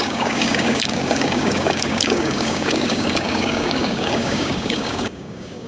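Pedal-drive kayak moving slowly through calm water: a steady hum from the drive with water swishing along the hull and a few light clicks. It cuts off abruptly about five seconds in.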